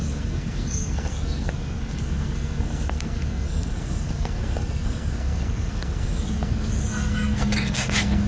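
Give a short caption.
Road traffic.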